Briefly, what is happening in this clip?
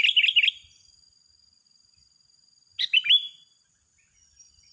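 Sooty-headed bulbuls (kutilang) answering each other in a territorial singing duel.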